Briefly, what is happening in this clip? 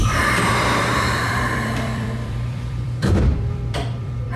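Sliding doors of a Keikyu 1000 series commuter car closing.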